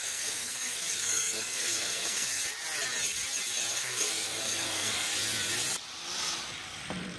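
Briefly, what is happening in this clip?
Corded angle grinder cutting through metal tubing.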